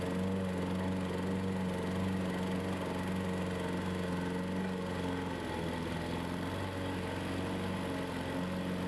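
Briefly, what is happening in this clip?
Radio-controlled lawn mower's engine running steadily while mowing grass.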